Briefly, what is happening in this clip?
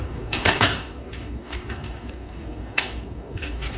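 Pneumatic upholstery staple gun firing staples into a sofa frame.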